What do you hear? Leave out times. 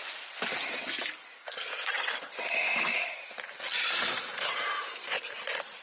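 Handling noise from a handheld camera being moved about: rustling with scattered sharp clicks and knocks.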